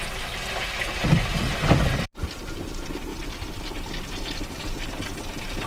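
Hot oil in an electric deep fryer sizzling and bubbling as a basket of battered crappie fillets is lifted out to drain, with a few low handling knocks. The sound drops out for an instant about two seconds in, then a steady sizzle carries on.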